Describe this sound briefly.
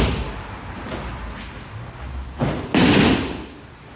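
Aikido partner thrown backward again and again in seated kokyu-dosa, his body and arms slapping the mat in breakfalls.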